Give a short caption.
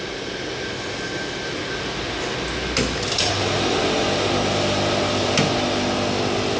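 Push buttons on a reverse-osmosis water plant's control panel clicking a few times.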